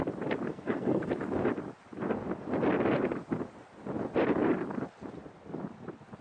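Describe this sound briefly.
Wind buffeting the microphone in irregular loud gusts.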